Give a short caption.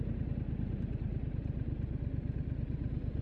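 Triumph Scrambler 900's parallel-twin engine idling with a steady, fine pulse.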